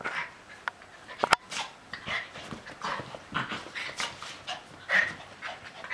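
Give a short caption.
Two Schipperke dogs play-wrestling: short, breathy dog noises and scuffling in quick, irregular bursts.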